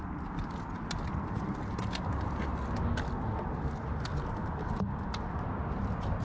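Footsteps of people walking, a string of light steps about two a second over a low rumble, with one sharp click about five seconds in.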